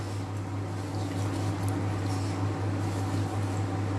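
Steady low hum with a faint, even hiss from a gas burner under a pot of rice simmering in foamy water.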